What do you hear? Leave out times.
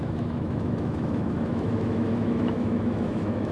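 Car driving steadily on a city road, heard from inside the cabin: an even engine hum and tyre noise.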